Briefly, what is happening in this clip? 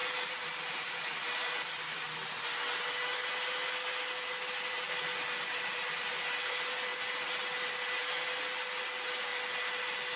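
Electric angle grinder running at a steady high whine while its disc grinds down a fresh weld on a metal bracket, giving the weld its finish. The grinding rasp goes on without a break.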